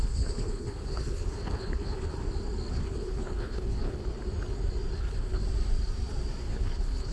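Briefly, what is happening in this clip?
Insects trilling in a steady high, pulsing chirr, over a steady low rumble.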